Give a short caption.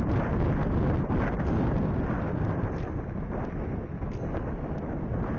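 Mountain bike riding over a rocky dirt trail: loud wind buffeting on the camera microphone, with the tyres crunching over gravel and frequent sharp clicks and rattles from the bike over rough ground.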